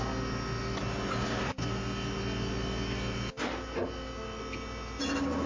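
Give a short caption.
Steady electrical humming of kitchen equipment.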